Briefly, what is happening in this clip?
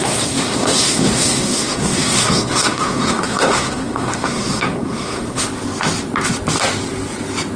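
A sheet of 80 g/m² office paper being folded and creased by hand: soft rustling and sliding, with scattered sharp crinkles and taps.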